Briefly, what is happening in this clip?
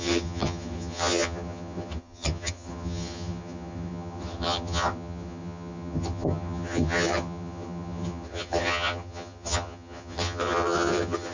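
Hand-stitching thread being drawn through the stitch holes of an Air Jordan 1's rubber cupsole: a series of short, irregular rasping pulls and light clicks.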